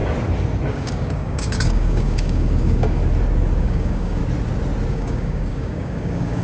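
A low, steady engine drone, louder from about one and a half seconds in to past the middle, with a few short sharp clicks in the first half.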